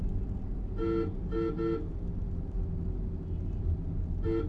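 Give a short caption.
Steady low engine and road rumble heard from inside a moving vehicle, with a horn sounding two notes together in short toots.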